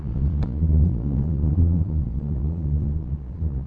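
Wind buffeting the microphone, a fluctuating low rumble, with one sharp click about half a second in.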